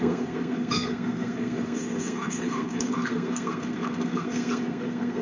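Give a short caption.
Shih Tzus play-wrestling.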